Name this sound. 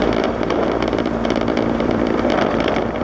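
machine hum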